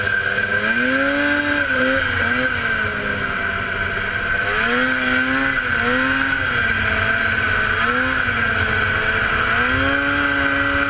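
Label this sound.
snowmobile engine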